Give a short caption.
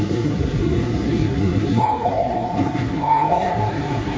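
Steady rumble of an MTR Q-Train running into a station, heard from inside the car.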